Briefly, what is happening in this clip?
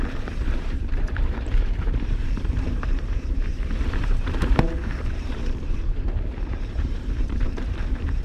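A 2019 Santa Cruz Bronson mountain bike riding a dirt trail, with steady wind rumble on the microphone and tyres rattling over loose dirt and rocks.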